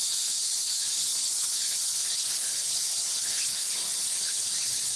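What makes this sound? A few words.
insects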